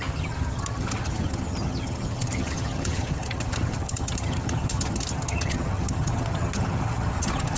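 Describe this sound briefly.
Open wood fire crackling.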